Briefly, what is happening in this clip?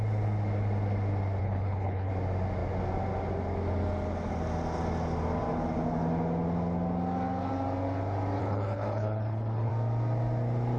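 Race car engine heard from inside the cockpit, running hard at speed.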